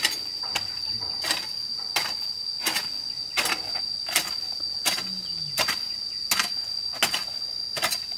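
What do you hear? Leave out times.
Steady high-pitched insect drone.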